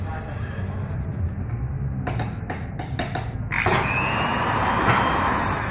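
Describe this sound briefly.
Usha high-speed sewing machine motor, a brushed 8500 rpm universal motor, running with a high mixer-like whine.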